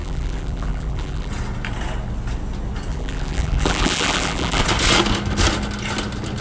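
Wire shopping cart rattling and clattering as it is pushed along, loudest and most crackly from about halfway through, over a faint steady hum.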